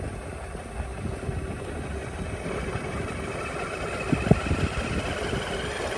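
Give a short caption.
Electric motor and gear drive of a radio-controlled rock crawler whining as it works over rock.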